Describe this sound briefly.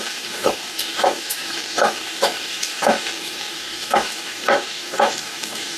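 Kitchen knife dicing an onion on a wooden cutting board.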